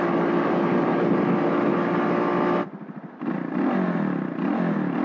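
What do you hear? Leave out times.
Vitacci XMT 250 motorcycle engine running steadily at highway cruising speed, about 62 mph.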